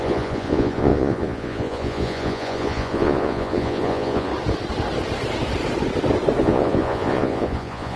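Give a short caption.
Small waves breaking and washing up on a sandy shore in a continuous surging wash, with wind buffeting the microphone.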